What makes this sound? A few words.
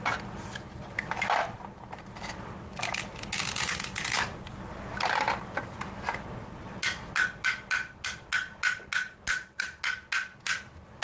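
toy knife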